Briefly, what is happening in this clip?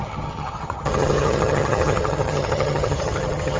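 Light helicopter's rotor beating steadily as it flies low over the field.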